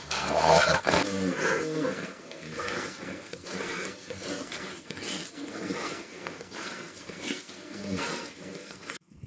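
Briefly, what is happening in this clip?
Brown bears growling and roaring as they fight.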